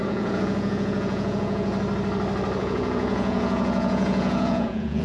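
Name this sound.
jeep engine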